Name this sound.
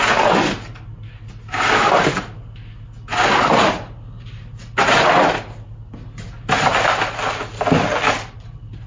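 snow shovel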